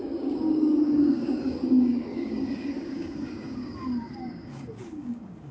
Soundscapes > Urban
final tram 35
tram, hervanta, finland